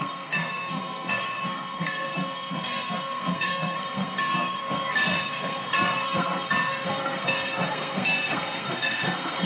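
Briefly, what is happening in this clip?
Strasburg Rail Road steam train passing at a grade crossing.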